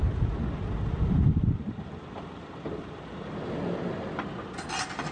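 A level-crossing warning bell gives its last ding right at the start and stops, over a low rumble that swells and then dies away about one and a half seconds in as the crossing falls quiet after the train has passed. A few light clinks follow near the end.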